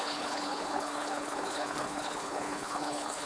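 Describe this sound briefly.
Small songbirds calling.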